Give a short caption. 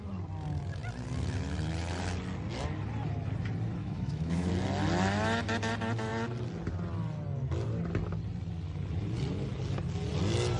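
Several demolition derby cars' engines running together, revving up and down over and over as the cars drive around the pit.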